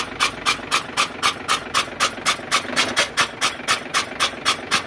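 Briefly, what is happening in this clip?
FAW truck six-cylinder diesel engine running with one injector removed.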